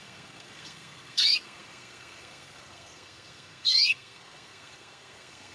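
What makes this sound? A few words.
canary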